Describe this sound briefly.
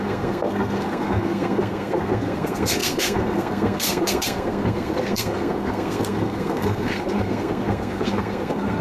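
Water running in a Far washing machine, with a steady electric hum and a few sharp clicks.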